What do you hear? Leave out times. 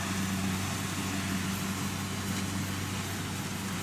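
Kubota DC70 rice combine harvester's diesel engine running steadily under load while it cuts and threshes rice, a constant low drone with machinery noise over it.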